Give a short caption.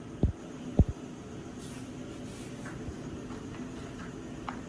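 Steady low background hum.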